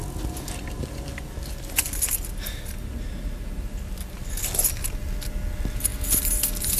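A ring of keys jingling in short, scattered clinks over a low, steady rumble.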